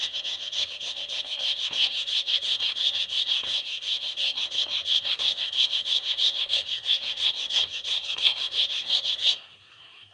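Hand file scraping across a Burmese blackwood pistol-grip blank held in a vise, in rapid, even strokes of about five a second that stop abruptly near the end.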